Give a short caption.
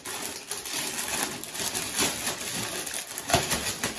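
Clear plastic packaging bag crinkling and rustling as it is handled and pulled open by hand.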